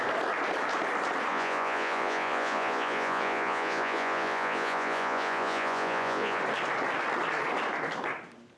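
Audience applauding steadily for about eight seconds, then dying away quickly.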